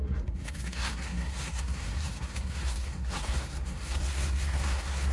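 Chewing on ftira sandwiches and the rustle of a paper napkin, soft and irregular, over a steady low hum.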